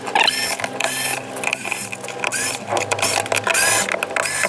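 Small electric screwdriver whirring in short bursts, each a brief whine that rises and falls, as it backs out the battery-cover screws, with sharp clicks and knocks in between.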